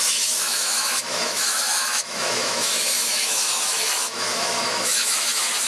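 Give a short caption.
Ridgid oscillating edge belt sander running with a wooden lid piece pressed against its belt to take off bandsaw marks. The sanding hiss swells and eases as the piece is worked.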